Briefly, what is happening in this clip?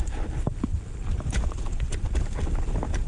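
Mountain bike rattling and clattering over a rough dirt trail at speed, with wind rushing over the microphone and frequent sharp knocks and clicks from the bike.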